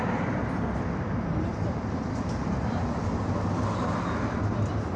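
Interior cabin noise of a 1989 Tatra T6B5SU tram: a steady low hum and rumble.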